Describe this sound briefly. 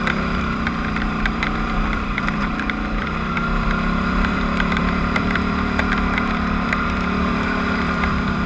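Polaris Scrambler 850 ATV's parallel-twin engine running on a rough dirt trail.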